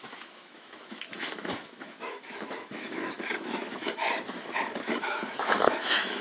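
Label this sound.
dog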